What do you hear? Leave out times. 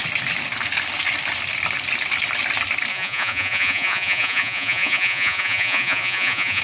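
Cornflour-coated fish pieces deep-frying in hot oil in an aluminium wok: a steady sizzle, with occasional light taps of a slotted spatula as pieces are turned and lifted out.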